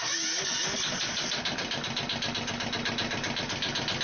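Yanmar 7 hp single-cylinder marine diesel running steadily, with a rapid even beat.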